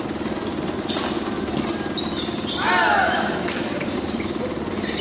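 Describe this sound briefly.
Badminton rally.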